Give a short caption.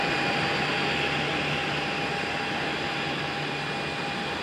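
Boeing 787's jet engines idling as the airliner taxis: a steady rush with a high whine and a lower hum held level, slowly fading away.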